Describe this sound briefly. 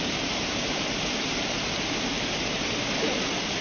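Water from a garden fountain splashing and rushing steadily, without a break.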